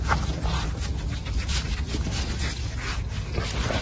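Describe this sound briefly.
Whippets moving about close by, with light panting and many small scattered clicks and rustles over a low rumble.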